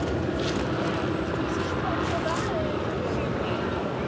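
Steady outdoor background noise with faint, distant voices.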